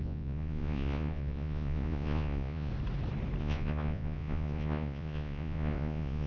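Wind buffeting the microphone on a rigid inflatable boat running fast through choppy sea. The hull slaps through the waves, throwing splashes of spray every second or so, over a steady low engine drone.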